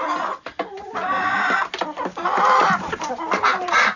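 Chickens clucking in several short runs of calls.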